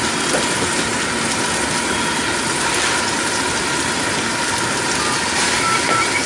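Butter and onion-roll buns sizzling steadily on a hot Blackstone flat-top griddle, a faint even crackle. A single light tap near the end.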